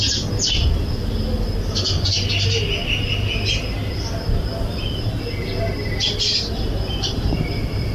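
Sparrows chirping in scattered bursts of short, high chirps, busiest around two and a half seconds in and again near the end, over a faint steady high tone.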